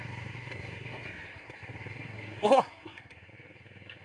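Small motorcycle engine running with a steady fast low pulse, easing off about a second in as the rider slows on a rough grassy path. A short loud sound cuts in about two and a half seconds in.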